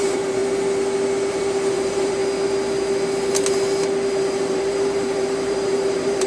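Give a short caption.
TIG welding arc from an AHP Alpha-TIG 200x burning steadily as filler rod is fed to fill a hole in steel tubing: a constant buzzing hum with a steady pitched tone.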